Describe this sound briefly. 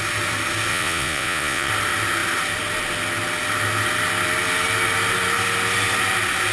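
Honda ATC 250R three-wheeler's two-stroke single-cylinder engine running while under way, over a steady hiss.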